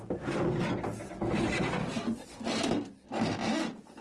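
An old outboard steering cable being pulled out through the boat, scraping and rubbing against the hull and fittings in several uneven bursts.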